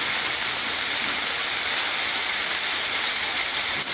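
Steady hiss of falling rain, with a few short high chirps in the second half.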